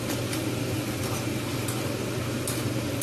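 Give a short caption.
Spoon stirring chicken, potatoes and tomato in a steel cooking pot on the stove, with a few sharp clinks against the pot, over a steady low hum and a faint sizzle.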